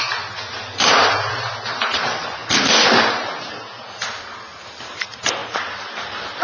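Two loud thuds about two seconds apart, each dying away quickly, followed by a few lighter knocks and a short pitched cry near the end.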